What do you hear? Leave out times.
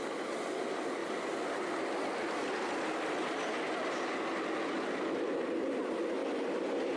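Miniature park railway train running along its track: a steady rolling rumble of small steel wheels on rail.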